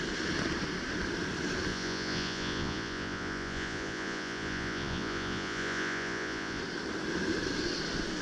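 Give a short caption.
Steady rush of big whitewater rapids on a river in high flow, heard close up from the kayak.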